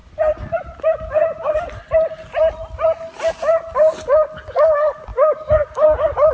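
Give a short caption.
Beagles baying on a trail.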